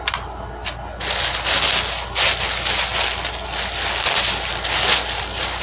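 Plastic packaging crinkling and rustling as a garment is handled and unwrapped, continuous and uneven from about a second in, after a few light paper taps.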